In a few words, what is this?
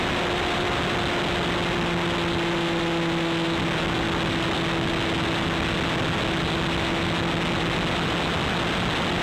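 model airplane engine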